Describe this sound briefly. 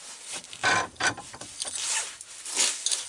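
Light knocks, clicks and scrapes of metal on metal as a small brass plate and aluminium angle pieces are handled and set in the jaws of a bench vise.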